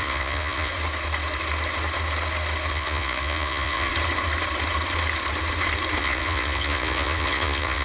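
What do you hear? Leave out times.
Winged dirt-track sprint car's V8 engine running steadily, heard from its cockpit, with other sprint cars' engines around it. The sound gradually grows louder.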